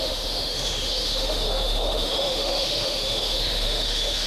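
Dense outdoor nature chorus: many birds chirping and calling at once in short, high, overlapping notes, over a busy lower chattering layer of animal calls and a steady low rumble.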